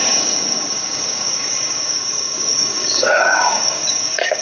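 Boiled water poured from an aluminium cook pot into a metal bowl, over steady cricket chirring. A short sound about three seconds in, then two sharp clicks near the end.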